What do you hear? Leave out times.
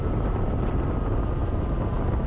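Heavy wind buffeting on the microphone of a moving motorcycle, with the engine's steady cruising hum faintly underneath.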